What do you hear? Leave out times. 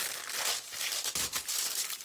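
Plastic crinkling and rustling as pie dough is handled.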